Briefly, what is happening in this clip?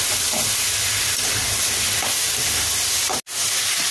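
Vegetable pieces and fish head sizzling as they fry in an aluminium wok, stirred and scraped with a metal spatula, with a steady hiss and scattered clicks.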